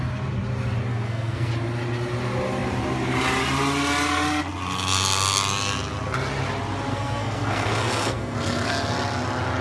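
Thunderstock race car engines running on the track, a steady drone, with one car accelerating past about two and a half to five and a half seconds in, its pitch rising.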